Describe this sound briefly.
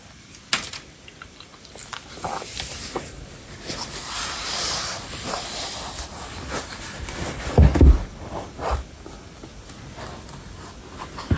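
Small taps and clicks of a cardboard box being handled.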